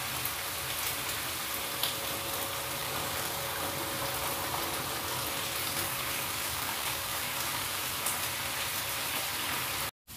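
Chayote and sardines sizzling faintly in a frying pan as they finish cooking: a steady quiet hiss with a few small pops. The hiss cuts out briefly near the end.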